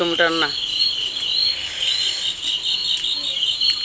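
Crickets chirping steadily in a high, evenly pulsing trill, with a short human vocal sound at the very start.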